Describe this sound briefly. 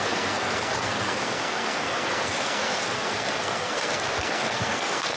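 Steady rush of a fast-flowing river, with now and then the splashing of legs in waders wading through the current.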